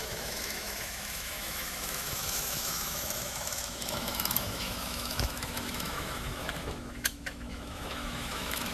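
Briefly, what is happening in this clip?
Märklin Z-scale model steam locomotive running on its track.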